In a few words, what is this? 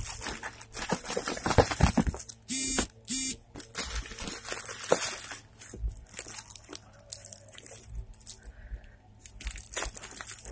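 plastic wrapping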